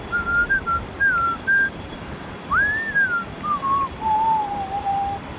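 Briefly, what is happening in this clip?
A person whistling a slow, wandering tune, rising and falling in short notes for most of the stretch, over the steady rush of river water.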